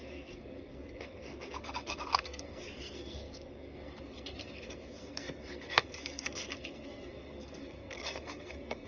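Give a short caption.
Small scissors snipping the corner off a watercolour card panel: a few faint, scattered snips, with card and paper being handled and rubbed between them.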